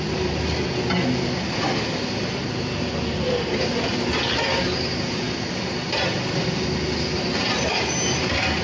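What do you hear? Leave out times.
Cement interlocking brick-making machine running steadily.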